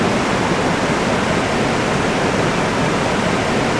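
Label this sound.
noise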